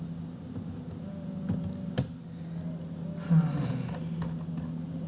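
A few sharp computer keyboard keystrokes, about one and a half seconds in and half a second later, over a steady electrical hum with a thin high whine.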